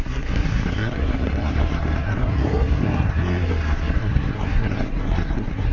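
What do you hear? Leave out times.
ATV engine running under way over rough grass, heard close from on board. Its pitch wavers up and down with the throttle.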